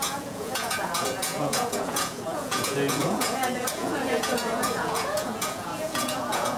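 Food frying and sizzling on a hot iron teppan griddle, with a quick run of sharp clicks and scrapes from metal spatulas working on the plate.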